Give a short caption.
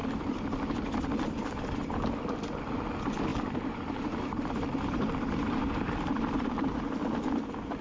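Mountain bike ridden over a dry, stony dirt trail: tyre noise on dirt and loose stones, with the bike and its handlebar-mounted camera rattling and knocking over bumps.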